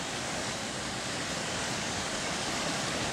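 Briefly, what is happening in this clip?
Loud, steady rush of the Chutes Ste-Ursule waterfall on the Maskinongé River, whitewater pouring over rocks.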